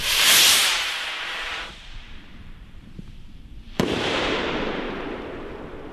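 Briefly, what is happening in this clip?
Zink 905 firework rocket (75 g of powder) fizzing with sparks at ignition.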